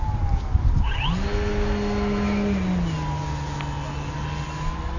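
Hangar-9 Funtana S90 radio-controlled aerobatic model plane's motor droning in flight, its pitch rising a little over a second in, holding, then dropping to a lower steady note about halfway through. A low rumbling runs under it, strongest in the first second.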